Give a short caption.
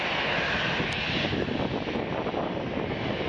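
Airbus A330-200 airliner landing, its two Pratt & Whitney PW4000 turbofan engines running loudly and steadily through final approach and touchdown.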